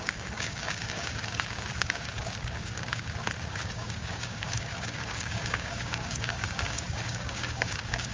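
Dog sulky rolling along a dirt road behind a trotting Great Dane: a steady low rumble from the wheels with scattered light ticks of grit and harness.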